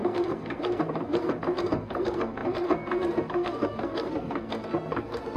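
Juki HZL-F400 computerized sewing machine stitching slowly and evenly through eight layers of folded duck canvas, at about two stitches a second. Each stroke knocks as the needle punches through the thick fabric.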